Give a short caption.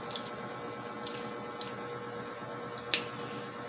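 Wet squishing and sucking mouth sounds of a person eating a peeled lemon wedge, with four sharp wet smacks.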